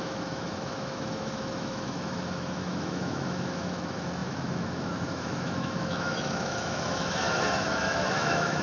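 Traffic on a busy city street: a steady mix of car and motorbike engines and tyre noise. About six seconds in it grows louder for a few seconds as a vehicle passes close by.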